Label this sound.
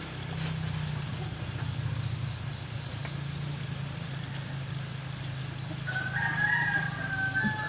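rooster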